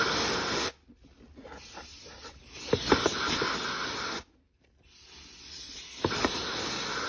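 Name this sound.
aerosol spray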